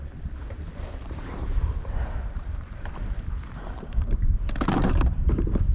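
Wind rumbling on the microphone, with rustling and handling noise as hands search through long marsh grass; a short, loud burst about five seconds in.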